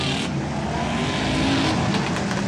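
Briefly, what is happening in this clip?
Several stock race cars running on the track at once, their engines making a loud, steady, mixed drone that swells as cars pass.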